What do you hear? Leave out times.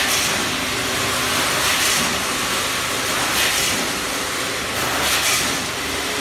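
Vertical form-fill-seal packing machine, fed by a Yamato 14-head weigher, running through its bagging cycle on frozen beans.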